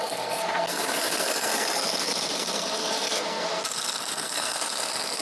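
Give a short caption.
Band saw running and cutting through pine boards: a steady motor hum with the blade rasping through the wood, its tone changing abruptly a few times.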